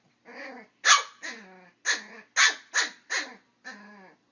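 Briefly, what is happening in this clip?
Papillon barking.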